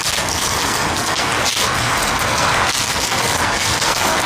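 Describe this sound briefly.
Water from a brush-head extension pole spraying and splashing onto a vinyl awning, pattering and dripping down, with an uneven crackle of drops.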